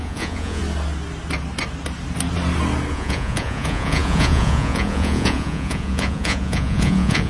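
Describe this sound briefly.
Steel cleaver chopping and shaving the husk off a young coconut on a wooden board: a quick, uneven run of sharp cuts.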